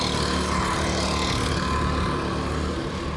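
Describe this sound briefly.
Go-kart engine running at speed on the track, a steady engine note as the kart drives past.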